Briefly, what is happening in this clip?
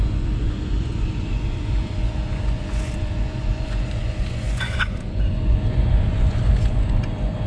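Tabby cat purring while being stroked: a low, steady, pulsing rumble, with a few faint clicks.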